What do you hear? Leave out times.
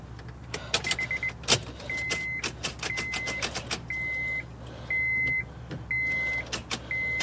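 Car's warning chime sounding inside the car.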